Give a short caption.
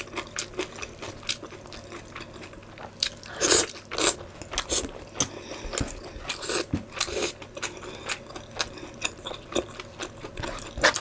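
Close-miked chewing and biting of pork curry and dhido eaten by hand: wet mouth sounds, crunches and lip smacks.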